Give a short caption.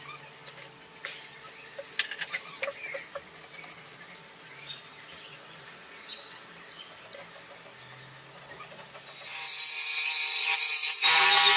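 Light clicks of a steel caliper being handled on a wooden board.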